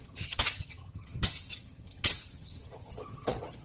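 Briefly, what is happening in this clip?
A garden fork digging into dry, gravelly soil.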